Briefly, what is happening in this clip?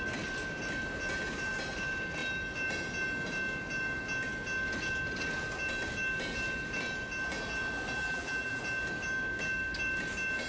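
Freight train of open-top coal cars rolling steadily past a grade crossing, the wheels rumbling and clattering over the rails. A steady high-pitched tone runs unbroken throughout.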